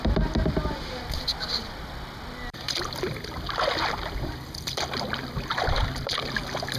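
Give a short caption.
Kayak paddling: the paddle blade dipping and splashing in irregular strokes.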